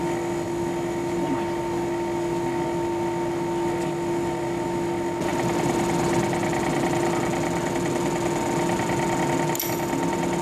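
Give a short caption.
Milling machine spindle motor running with a steady hum and whine.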